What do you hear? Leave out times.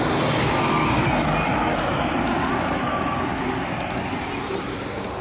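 A motor vehicle passing by on a road.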